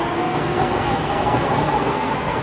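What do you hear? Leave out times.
Madrid Metro Series 7000 electric train accelerating out of an underground station.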